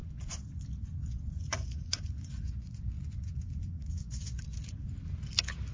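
Fishing tackle being handled: a spinning reel, its line and a lure give scattered small clicks, ticks and rattles. A steady low rumble runs underneath.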